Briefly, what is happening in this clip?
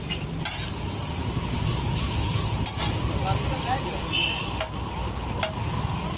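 Egg omelette sizzling on a large flat iron griddle while a metal spatula scrapes and clicks against the iron, lifting and turning it over. A steady low rumble runs underneath.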